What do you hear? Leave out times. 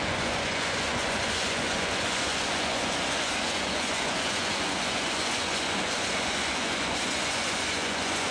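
Freight train of tank wagons, hauled by a DB class 185 electric locomotive, rolling past at close range: a steady, loud noise of steel wheels running on the rails.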